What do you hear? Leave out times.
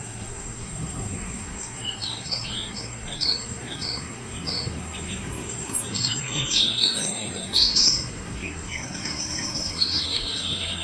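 Several birds chirping and singing, short repeated notes and quick falling whistles over a steady outdoor background hum.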